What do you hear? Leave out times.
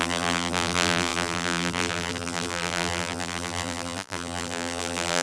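00-gauge model trains running on the layout's track: a steady rolling rumble and rattle of wheels on rail, with three brief drop-outs.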